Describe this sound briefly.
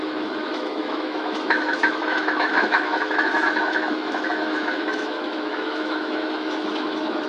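ROPA sugar-beet cleaner-loader running steadily: its engine and conveyors hum while beets rattle over the pickup table and up the elevator conveyor.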